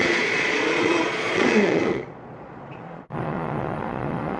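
Small personal blender running for about two seconds, its chopping blade cutting greens, then switched off.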